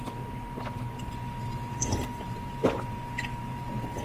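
A person drinking from a glass of iced soda close to the microphone: a few faint gulps and swallows, about two and three seconds in, over a faint steady high hum.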